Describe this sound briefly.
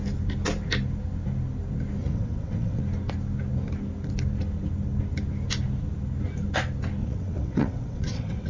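Small sharp clicks and taps of a plastic retractable ballpoint pen being taken apart by hand, its tip cap, spring and refill handled.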